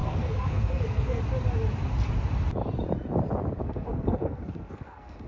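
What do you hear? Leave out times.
Low rumble of wind buffeting the microphone and road noise while riding a bicycle.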